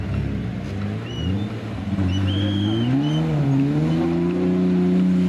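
Off-road 4x4's engine revving under load as it crawls through a muddy ditch. The revs climb about two seconds in, dip briefly, hold high for about two seconds, then drop off near the end.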